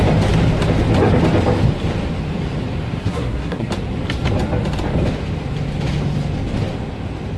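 Inside a Volvo 7000A articulated city bus under way: engine and drivetrain running with tyre noise on a wet road and scattered light rattles and clicks from the cabin. The sound eases about one and a half seconds in and again near the end as the bus slows.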